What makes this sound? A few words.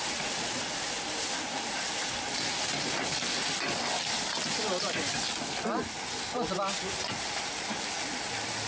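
wok frying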